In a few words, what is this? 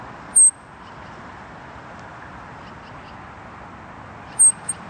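ground squirrel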